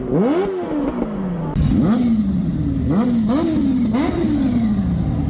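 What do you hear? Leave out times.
Kawasaki Ninja H2's supercharged inline-four being revved at a standstill in sharp throttle blips, each rising quickly and falling back.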